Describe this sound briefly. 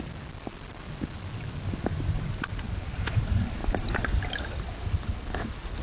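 Underwater sound picked up by a diver's camera.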